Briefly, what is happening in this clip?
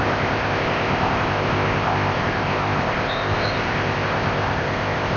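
Steady rushing of a tall waterfall pouring down a granite cliff, heard from far across a valley.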